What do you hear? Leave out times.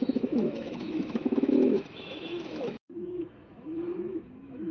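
Racing pigeons cooing over and over, one low arched coo after another: the courtship cooing of a pair being put together for breeding.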